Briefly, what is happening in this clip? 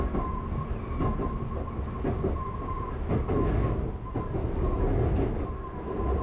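Konan Railway Konan Line electric train running along the track, heard from inside the car: a steady rumble with scattered clicks from the rail joints and a thin, wavering whine that holds near one pitch.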